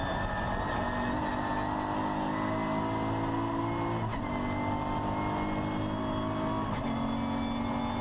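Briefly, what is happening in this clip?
VW Corrado's VR6 narrow-angle six-cylinder engine under full throttle, heard from inside the stripped race car's cabin.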